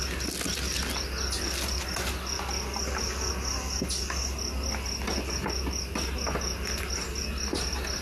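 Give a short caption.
Wooden beehive boxes and frames being handled.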